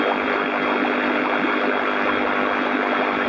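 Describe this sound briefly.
Flex FX2271 24-volt brushless cordless reciprocating saw running fully submerged in water. The motor drones steadily while the moving blade churns and splashes the water. It starts suddenly.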